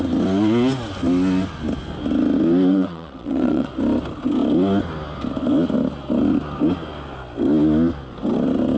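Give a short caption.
KTM 150 XC-W two-stroke single-cylinder dirt bike engine being ridden on and off the throttle.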